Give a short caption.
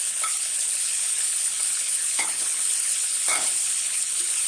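Chopped onions, tomatoes and vegetables sizzling in hot oil in an aluminium pressure cooker, a steady frying hiss, while a steel spatula stirs them, clicking and scraping against the pot.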